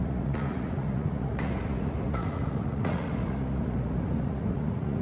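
Badminton rackets hitting a shuttlecock in a rally: four sharp pops in quick succession over about two and a half seconds, over a steady background hum.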